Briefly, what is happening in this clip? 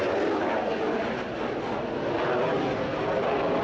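Hawker Hunter's Rolls-Royce Avon turbojet running at take-off power, loud as it passes, its pitch sweeping downward.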